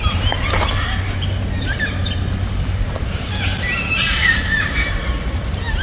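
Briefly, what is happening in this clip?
Forest birds calling, with many short chirping notes that bend up and down in pitch.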